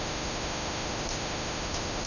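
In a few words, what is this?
computer mouse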